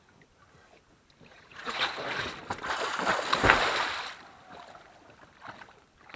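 Water splashing and sloshing as an inflatable boat is flipped over and pushed through shallow water. The splashing starts about two seconds in, is loudest for a couple of seconds, then dies down.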